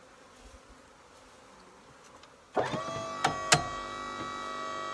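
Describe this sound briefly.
Honeybees buzzing around open hives.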